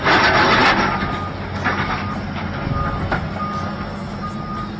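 Crawler excavator's diesel engine running under load with a steady low hum, its travel alarm giving short single-pitch beeps about once a second. A loud rush of noise fills the first second.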